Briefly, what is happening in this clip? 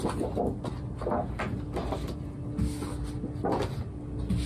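Large paper art prints being shuffled and flipped through by hand: irregular rustles and flaps, a couple of them louder, over a faint steady hum.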